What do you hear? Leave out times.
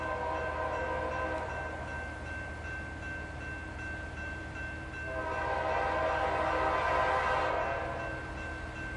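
Approaching freight locomotive's multi-tone air horn sounding the grade-crossing signal, long, long, short, long, each blast louder as it nears.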